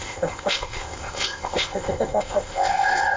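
Chickens clucking in a string of short calls, with a few sharp clicks. One longer drawn-out call comes near the end.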